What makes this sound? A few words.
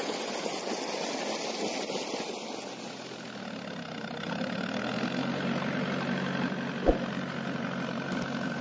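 tractor engine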